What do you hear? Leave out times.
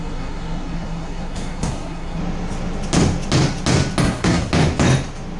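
Mallet blows tapping glued foam-board gunwale strips down onto a foam kayak hull.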